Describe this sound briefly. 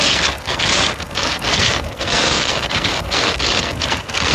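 Wind noise buffeting the microphone of a bicycle on a fast downhill descent: a loud, steady rushing that flutters and dips a few times.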